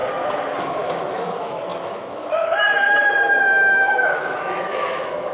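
A rooster crows once, a single long held call lasting nearly two seconds, starting a little before the middle. It sounds over a steady hubbub of a busy show hall.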